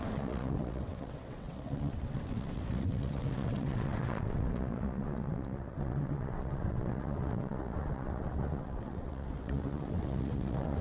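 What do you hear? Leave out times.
Summer thunderstorm: heavy rain pouring down while gusting wind churns through the trees, with a deep rumble that swells and eases.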